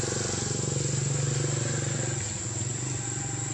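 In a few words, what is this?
vehicle engine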